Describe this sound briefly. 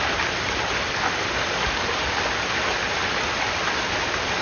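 Heavy rain falling steadily, with rainwater gushing from a gutter downspout onto flooded ground.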